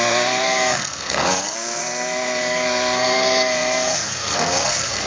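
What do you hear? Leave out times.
Husqvarna 128R brush cutter's two-stroke engine running at high revs while its string-trimmer head cuts grass. Several times the engine speed drops briefly and climbs straight back up.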